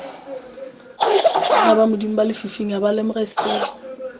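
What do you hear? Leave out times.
A person's voice in short pitched stretches, broken by three loud, harsh noisy bursts.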